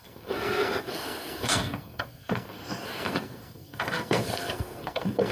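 Footsteps on a wooden trailer deck, with rustling and a few sharp knocks; the loudest knock comes a little past the middle.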